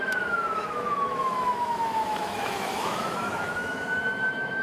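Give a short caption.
Emergency vehicle siren wailing.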